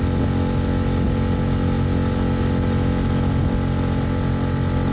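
Outboard motor of an inflatable boat running at a steady speed under way on calm water, its engine note even throughout.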